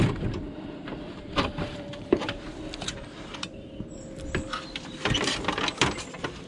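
Rigid plastic back housing of a small CRT TV being lifted off and tipped aside: a run of irregular plastic knocks, clicks and scrapes, the loudest just at the start.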